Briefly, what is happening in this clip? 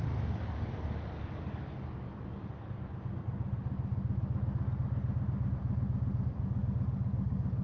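Small motorcycle engine running as the bike is ridden.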